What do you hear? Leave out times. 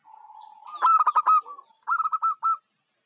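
Zebra dove singing.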